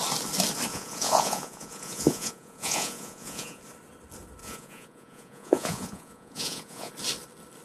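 Irregular rustling and scuffing noises in uneven bursts, with short pauses between them.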